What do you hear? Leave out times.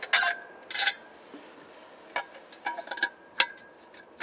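Scattered light clicks and taps with no train passing.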